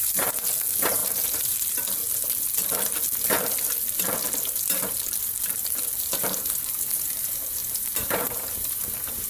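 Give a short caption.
Oil sizzling in a metal kadai as peanuts, chopped onion, curry leaves and green chilli fry.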